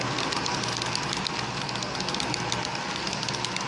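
HO scale model freight cars rolling past close by, their metal wheels clicking on the track in a quick, uneven patter over a steady rolling rumble.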